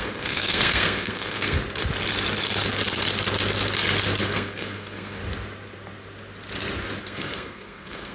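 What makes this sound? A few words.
plastic wrapper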